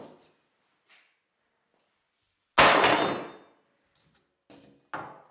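Long flat steel bar being laid down on a workbench: a knock at the start, a loud metallic clang about three seconds in that rings on for about a second, then two shorter clanks near the end.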